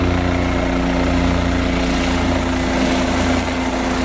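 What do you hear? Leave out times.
Bell 407 helicopter coming in to land: a pulsing low beat from its four-blade main rotor.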